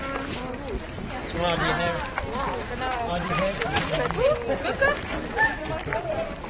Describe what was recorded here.
Audio documentation of an excursion to the forest with Ukrainian women and children